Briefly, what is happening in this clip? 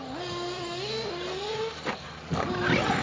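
Nitro RC buggy engine whining at high revs, its pitch dipping and climbing as the throttle is worked through turns.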